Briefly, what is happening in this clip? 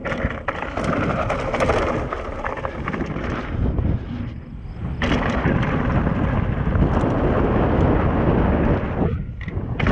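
Hardtail mountain bike riding fast down a dirt bike-park trail: a continuous rumble of the tyres on dirt and the rattle of the unsuspended frame and chain over rough ground, mixed with wind on the microphone. The noise drops away briefly a few times.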